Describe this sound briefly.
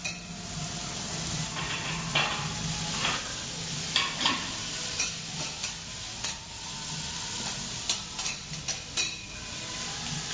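Food sizzling on a steel teppanyaki hotplate, with metal spatulas clacking and scraping on the plate in quick runs of strokes as the food is tossed and chopped.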